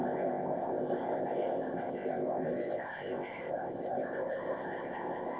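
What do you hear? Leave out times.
Many people talking at once: overlapping conversation and chatter, with no single voice standing out.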